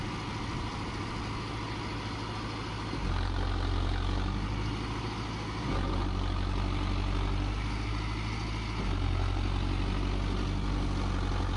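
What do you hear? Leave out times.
Mahindra Arjun Novo 605 DI 4WD tractor's diesel engine working under heavy load as it drags a loaded trolley through deep mud. Its low, steady note swells louder in several stretches.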